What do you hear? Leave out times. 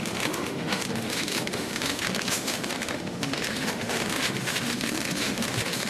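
Paper or plastic packaging crinkling and rustling as it is handled close to the microphone, a dense continuous crackle.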